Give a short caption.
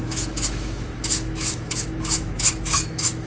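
Quick runs of scratchy rubbing strokes on the metal housing of a dusty ASIC miner as the dust is cleaned out of it, over a steady low hum.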